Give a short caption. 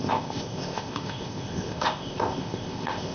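Wooden rolling pin working dough on a round wooden board.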